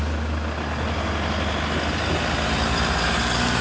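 Toyota HiAce van's engine running with a steady low hum as the van drives up.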